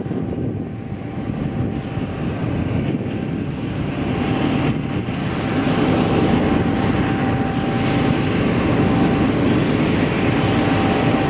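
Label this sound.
freight train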